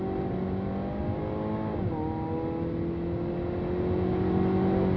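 Hyundai Kona N's 2.0-litre turbocharged four-cylinder engine accelerating under load. Its pitch climbs, drops sharply at an upshift about two seconds in, then climbs again.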